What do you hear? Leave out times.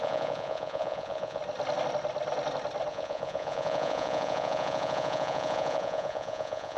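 Brother Pacesetter ZU2-B605 sewing machine sewing a fine straight stitch at a short stitch length.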